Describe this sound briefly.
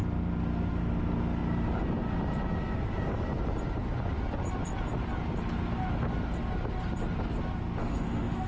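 Kawasaki Mule 3010's V-twin engine running as the side-by-side drives along.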